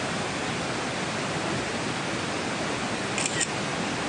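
River water rushing steadily past the campsite, an even hiss. Two short high ticks come about three and a half seconds in.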